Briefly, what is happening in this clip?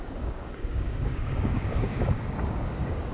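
Wind buffeting the camera microphone: a loud, steady, rough rumble with no clear tones.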